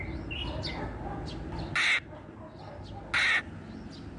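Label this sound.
treepie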